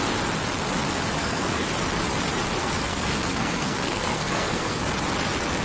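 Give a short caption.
Honda Bros single-cylinder motorcycle ridden at about 120 to 140 km/h: a loud, steady rush of wind and road noise over the engine running hard, with no let-up.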